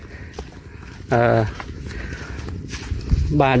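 Footsteps of a person walking on a dirt path through grass, faint and irregular. A short spoken sound comes about one and a half seconds in, and talking starts again near the end.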